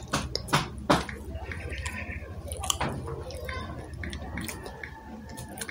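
A person chewing SkyFlakes crackers with the mouth closed, faint, with scattered soft clicks and crunches. A rooster's crow is just ending at the very start.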